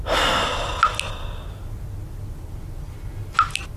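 Two quick double clicks like phone message-notification pops, one about a second in and one near the end. Just before the first comes a short breathy rush.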